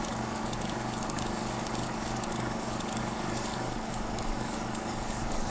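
Race truck engine idling with a lumpy, pulsing beat, swelling louder a few times past the middle.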